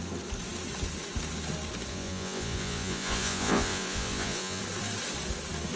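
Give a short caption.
Chicken and vegetable skewers sizzling steadily on a barbecue grill, with a few sharp clicks of metal tongs against the skewers and grate as they are turned.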